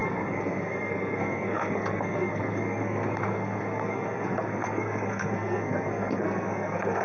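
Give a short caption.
Cabin noise inside a Boeing 777-200 taxiing slowly onto its stand: a steady engine and air-conditioning hum with a thin high whine, and scattered clicks and knocks from inside the cabin.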